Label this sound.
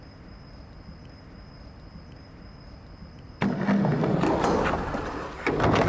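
skateboard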